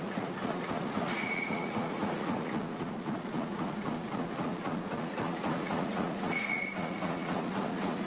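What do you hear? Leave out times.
A stator and rotor lamination stamping line running: a punch press striking in a rapid, even rhythm as a gear feeder and S-type straightener draw steel strip from the coil.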